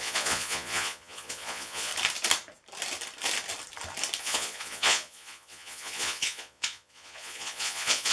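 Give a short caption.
Plastic vacuum-bag film being peeled off a cured composite tube and crumpled by hand, crinkling and crackling in irregular bursts.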